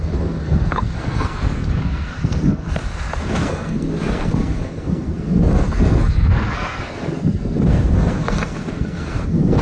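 Skis hissing through snow in a run of turns, each turn a swell of noise, with wind rumbling on the camera microphone throughout.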